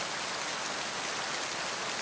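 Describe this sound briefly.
Steady rain falling.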